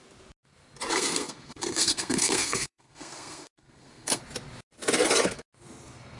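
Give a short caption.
Handling noises from kitchen containers and lids: a string of short clicks and taps.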